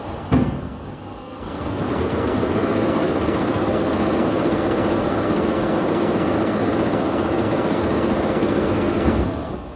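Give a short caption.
Multi-head computerized embroidery machine running.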